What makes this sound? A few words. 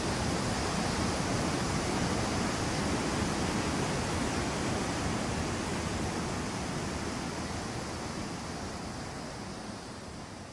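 stream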